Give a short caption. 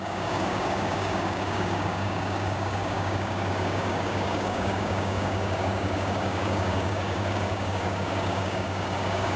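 Sumo Crown rice combine harvester running steadily as it cuts rice, a steady engine hum.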